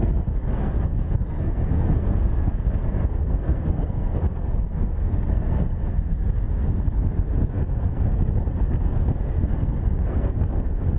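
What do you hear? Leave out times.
Can-Am Spyder three-wheeled motorcycle cruising at highway speed: a loud, steady rush of engine, road and wind noise at the camera microphone, with no change in pace.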